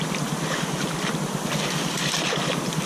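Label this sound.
reeds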